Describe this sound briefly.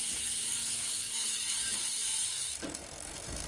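Koozer XM390 rear hub freewheeling with the wheel spinning, its freehub pawls clicking so fast they blur into a steady ratcheting buzz.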